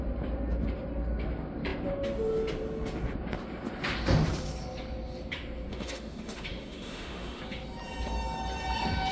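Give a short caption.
An R160 subway train pulling out of the station.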